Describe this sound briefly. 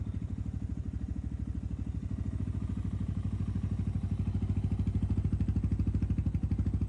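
Liquid-cooled engine of an ERZ 300 LC dirt bike idling steadily just after its first start, left running a few minutes with the radiator cap open to bleed air from the coolant.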